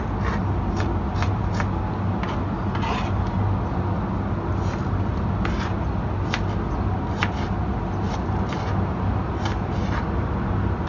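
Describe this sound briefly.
Kitchen knife chopping a red onion on a plastic cutting board: irregular sharp taps of the blade against the board, with soft slicing scrapes between, over a steady background noise.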